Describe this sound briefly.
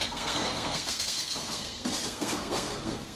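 Fish-processing line machinery running: steel conveyor belts and a packing machine give a steady mechanical din with a hiss and irregular clatters and knocks.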